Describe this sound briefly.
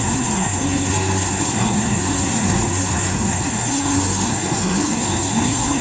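Kubota Harvesking DC-68G combine harvester running steadily while cutting rice: a continuous engine drone that wavers slightly in strength, with a steady hiss of the threshing machinery above it.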